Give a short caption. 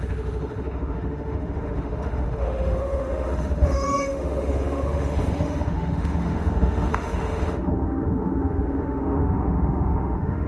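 Engine of a small road vehicle running steadily while travelling, with low road rumble.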